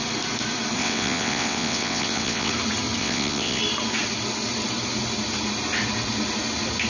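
Water at a rolling boil in a pot on a stove, bubbling steadily with a few small clicks. This is the spiced water for parboiling basmati rice. The sound cuts off suddenly near the end.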